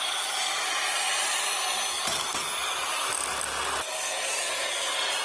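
Toy garbage truck rolling across a wooden surface, its plastic wheels and gearing giving a steady, rough rasping noise, with a brief break about four seconds in.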